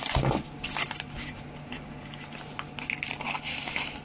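Handheld embossing plier squeezed on a matte black sticker, with a sharp crunching click about half a second in. This is followed by scattered light clicks and crinkling of the sticker roll's paper as it is handled and drawn out of the plier.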